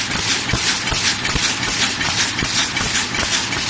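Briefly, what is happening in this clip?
Automatic paper cup forming machines running.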